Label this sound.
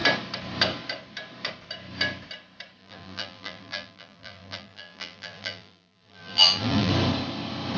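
chipping hammer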